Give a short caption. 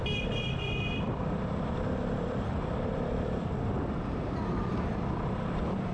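Scooter riding along with a steady run of engine, wind and road noise, broken by vehicle horn toots.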